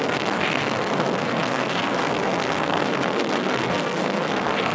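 A mass barrage of firework rockets (voladores) exploding in rapid succession, the bangs packed so close that they merge into one dense, unbroken crackle at a steady loudness.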